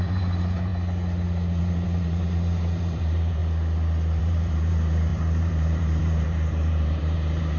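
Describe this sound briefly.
Heavy diesel engines of a crawler bulldozer and dump trucks running steadily with a loud, deep drone.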